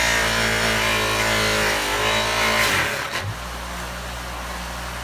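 A bench buffer's spiral-sewn cloth wheel buffing a metal pinball ball guide pressed against it: a loud whirring hiss with a tone that sags in pitch. About three seconds in the piece comes off the wheel, leaving the buffer motor running with a steady, quieter hum.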